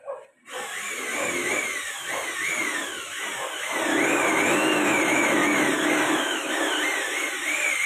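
Electric drill boring into the door frame, its motor whine wavering up and down in pitch under load for about eight seconds. A sharp knock comes just before it winds down near the end.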